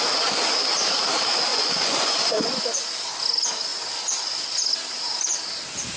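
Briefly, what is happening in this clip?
Bush ambience: an insect trills steadily on one high note.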